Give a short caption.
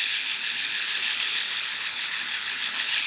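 K'NEX roller coaster's motorized chain lift running.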